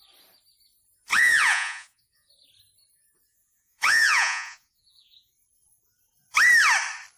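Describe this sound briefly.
Mouse-deer (kancil) lure call, the sound hunters play to draw mouse-deer.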